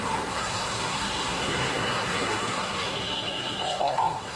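A large egg omelette sizzling on a hot street-stall griddle: a steady hiss. About four seconds in there is a brief, loud high tone.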